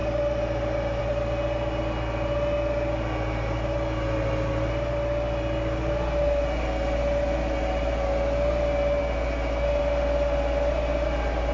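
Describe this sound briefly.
Tümosan 8280 tractor engine heard from inside the cab.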